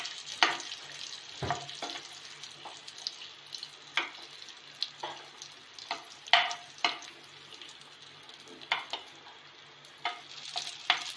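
A metal spatula scraping and tapping against a nonstick frying pan as cashews and raisins are stirred in hot ghee, in irregular strokes a second or so apart, over a faint sizzle. A low steady hum runs underneath.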